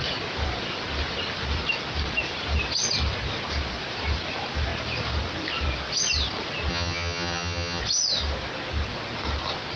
Captação Realizada Fazenda experimental de agroecologia da UFRB, momento pandêmico da COVID-19 sem atividades presenciais.
30 October, 11:11